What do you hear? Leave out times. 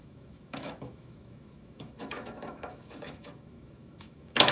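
Wooden embroidery hoop stretched with punch-needle fabric being handled and turned over on a wooden table.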